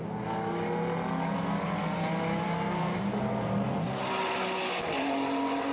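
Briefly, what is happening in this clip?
Ferrari 599 GTB Fiorano's 6.0-litre V12 on track.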